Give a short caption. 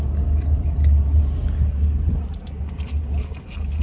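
Steady low rumble.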